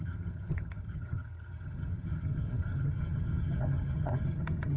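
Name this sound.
bicycle wind noise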